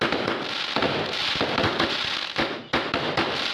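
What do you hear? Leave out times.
Fireworks going off in rapid succession: dense crackling and popping of bursts.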